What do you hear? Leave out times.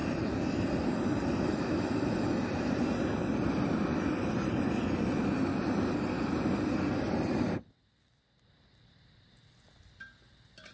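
Handheld propane weed-burner torch burning with a loud, steady rush of flame.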